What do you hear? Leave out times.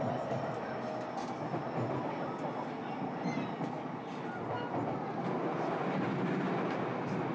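JR East E233-series electric train running, heard from inside a motor car: steady wheel and rail noise.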